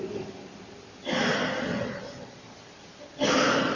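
A man breathing audibly into a close microphone, twice, each breath about a second long.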